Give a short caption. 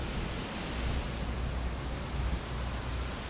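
Wind blowing across the microphone.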